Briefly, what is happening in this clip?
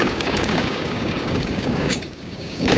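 Mountain bike ridden fast down a dirt trail.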